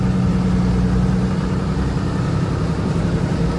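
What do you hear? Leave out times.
A car or truck engine running at low speed, heard from inside the cab as it drives slowly over a rough dirt track, with a few light knocks.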